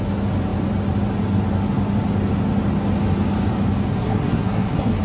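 Steady low mechanical hum with an even hiss, the room tone of a fast-food restaurant's dining area.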